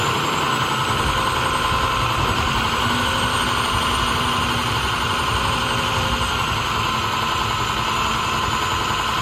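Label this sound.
truck engine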